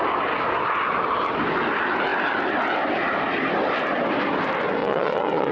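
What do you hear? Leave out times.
Loud jet noise from a Eurofighter Typhoon's two Eurojet EJ200 turbofans as it climbs and banks overhead, with a sweeping, phasing quality.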